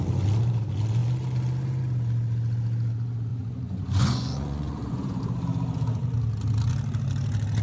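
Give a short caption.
Off-road race buggy engine running hard and revving up and down as the buggy climbs rocks and takes the course.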